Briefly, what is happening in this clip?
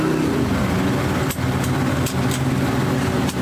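Engine hum running steadily.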